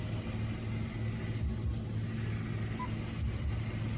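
Steady low hum and rumble of an automatic car wash heard from inside the car, with two short low thumps.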